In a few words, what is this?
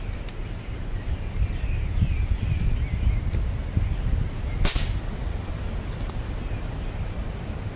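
air rifle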